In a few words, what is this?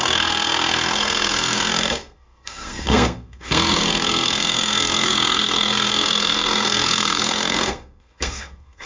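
impact driver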